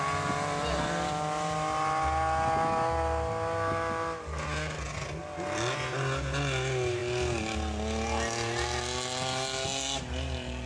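Rally car engine revving hard on a dirt stage, its pitch climbing, dropping around four and a half seconds in and climbing again as the driver shifts and lifts between corners.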